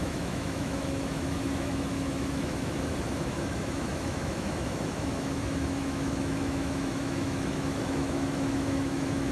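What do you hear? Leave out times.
Steel plant machinery running steadily: a constant hum over a broad industrial rush.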